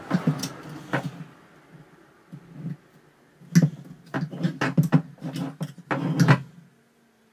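A plastic seatbelt retractor reel handled on a workbench: scraping and clicking as a pointed pick tool works at the pins in its cover, then a run of sharp knocks and taps as the reel is turned over and set down.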